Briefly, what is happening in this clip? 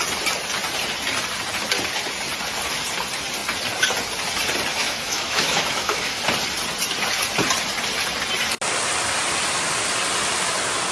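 A hailstorm: dense hiss of hail and rain falling, with many sharp ticks and knocks of hailstones striking the ground and other hard surfaces. The sound changes abruptly a few times.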